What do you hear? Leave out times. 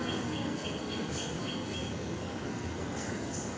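Birds calling outdoors.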